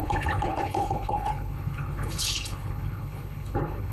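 Liqueur glugging out of a bottle of Grand Marnier in a quick run of gulps for about the first second and a half, as it is poured out by the shot. A short hiss follows about two seconds in, and a soft knock near the end.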